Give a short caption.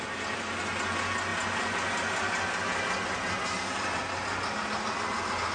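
Leyland National Mk1 single-decker bus's turbocharged Leyland 510 diesel engine running as the bus pulls past and drives off, with a steady low engine note and a whine that falls and rises in pitch.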